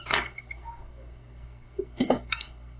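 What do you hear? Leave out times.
Scattered light clicks and taps from the small plastic and metal parts of a disassembled CD/DVD drive's laser mechanism being handled, with a small screwdriver working at its screws.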